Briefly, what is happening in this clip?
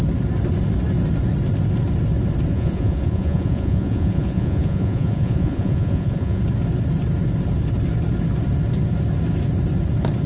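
Steady cabin noise inside a Boeing 777 airliner in flight: the even, low rumble of the engines and airflow.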